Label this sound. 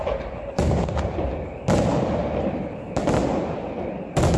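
fireworks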